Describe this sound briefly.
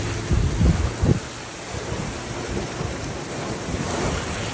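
Strong storm wind and heavy rain near a tornado: a dense, steady rush with gusts buffeting the phone's microphone in low rumbles several times.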